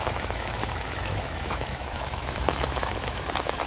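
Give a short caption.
Rain falling steadily, a dense patter of close drops over an even hiss.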